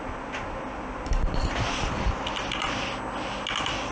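Computer keyboard typing: three short clusters of key clicks over a faint background.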